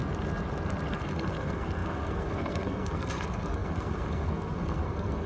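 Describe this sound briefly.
Pot of chicken tinola broth simmering on the stove, a steady bubbling hiss, with a few sharp clinks as the glass lid is lifted off and set back on.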